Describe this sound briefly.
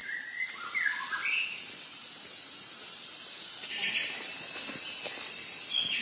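Forest ambience: insects droning steadily at a high pitch, with scattered bird chirps and calls.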